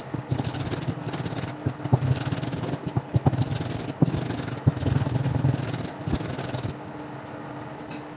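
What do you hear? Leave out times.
A mezzaluna rocking and chopping diced red onion and carrot on a wooden cutting board: a quick, uneven run of knocks and scrapes of the curved blade on the wood.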